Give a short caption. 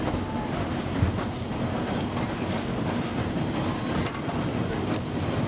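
Steady clattering din of a motor stator production line: machinery running with many small clicks and knocks.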